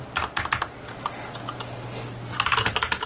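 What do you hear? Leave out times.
Fast typing on a Varmilo VB87M mechanical keyboard with Gateron Clear linear switches: a dense, rapid stream of keystroke clicks.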